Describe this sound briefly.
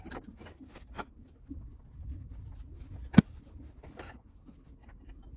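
Grooming-room clatter as equipment is moved by hand: scattered clicks and knocks.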